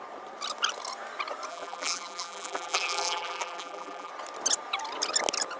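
Fast-forwarded time-lapse audio of brake work: squeaky, chipmunk-like sped-up chatter with rapid clicks and clinks of tools and parts, busier near the end.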